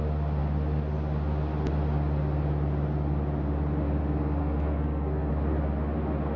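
A floatplane's propeller engine running at high power as the plane takes off from the water, a steady low drone.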